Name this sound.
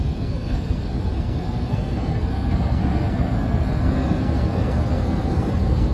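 diesel locomotive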